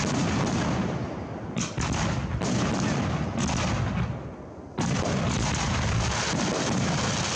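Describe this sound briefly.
Aerial fireworks being fired in quick succession.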